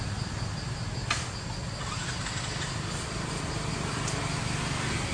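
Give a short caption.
Steady outdoor background hum, strongest low down.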